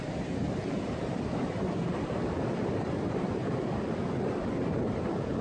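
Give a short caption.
Ocean surf from small waves breaking along a flat sandy beach: a steady rushing wash that swells and eases a few times.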